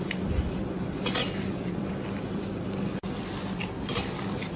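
Gloved hand kneading a moist mixture of shredded chicken, mashed lentils and egg in a stainless steel bowl: soft squelching, with a couple of louder squishes about one and three and a half seconds in, over a steady low hum.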